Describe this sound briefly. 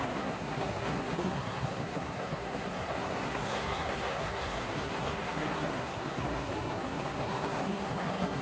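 Several large-scale toy trains running around a multi-track layout: a steady rolling rumble and hiss of metal wheels on metal track mixed with their motors.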